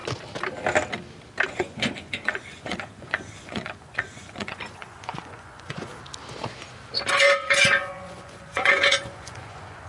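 Steel jack stands being pulled from under the truck and set down: two loud, sharp metal clanks with a ringing tone, about two-thirds of the way in and again a second or so later. Before them there are faint scattered clicks and footsteps.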